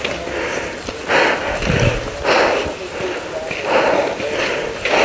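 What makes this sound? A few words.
breathing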